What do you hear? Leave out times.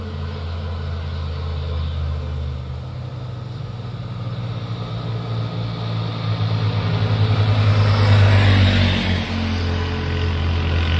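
Heavy diesel truck engine running under load, its deep drone growing steadily louder as it draws nearer.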